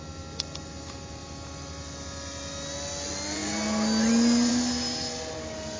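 Radio-controlled model aircraft flying overhead, their motor and propeller whine steady. One plane makes a close pass, growing louder to a peak about four seconds in and then fading.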